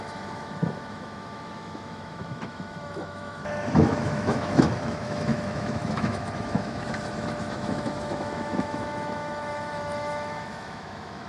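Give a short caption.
John Deere tractors' diesel engines running steadily under load as their front-end loaders scoop and dump dirt.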